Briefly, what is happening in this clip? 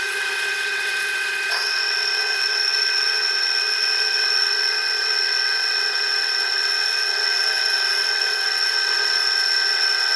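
Small bench metal lathe (CQ9332A) running at steady speed, a constant motor and gear whine made of several steady tones.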